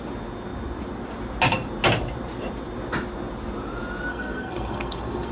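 A glass bowl on a saucepan of boiling water on the stove: two sharp clinks close together, then a fainter one, over a steady low hum, with a faint rising whistle near the end.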